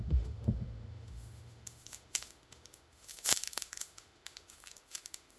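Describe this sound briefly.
A trading-card pack's wrapper being torn open and crinkled by hand.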